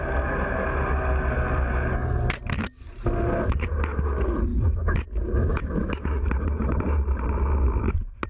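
Flying fox (zipline) trolley pulleys running along the steel cable, a loud steady whine and rush with a few sharp knocks and a brief dip about two and a half seconds in. The run stops abruptly about eight seconds in.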